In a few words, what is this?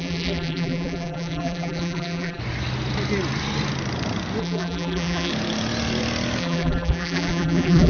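car engine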